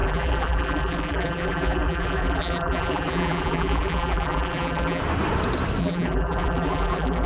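Steady truck engine running, with a continuous low rumble. A short steady tone joins near the end.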